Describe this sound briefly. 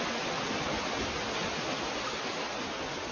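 Sea water surging up a narrow rocky inlet and washing over stones.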